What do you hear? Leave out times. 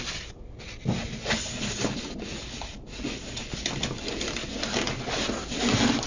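Plastic wrapping crinkling and packaging rustling as hands move parts about in a foam-lined cardboard box, with scattered small knocks and rubs.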